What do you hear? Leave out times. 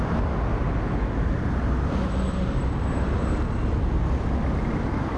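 Steady road traffic on a busy city avenue: car and van engines and tyres passing close by, their low hum swelling and fading as vehicles go past.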